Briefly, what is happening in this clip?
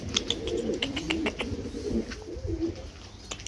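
Domestic pigeons cooing in a loft.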